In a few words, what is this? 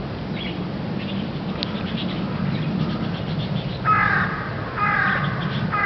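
crow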